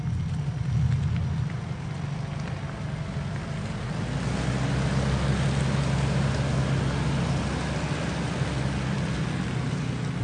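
Mitsubishi Pajero's 2.8-litre intercooler turbodiesel engine running at low revs as the 4x4 crawls along a muddy track. From about four seconds in, a steady hiss of tyres in wet mud and brush against the body joins the engine as the truck draws close.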